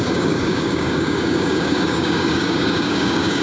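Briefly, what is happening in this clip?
Kubota DC105X combine harvester running with a steady, unbroken drone as it works across the rice field.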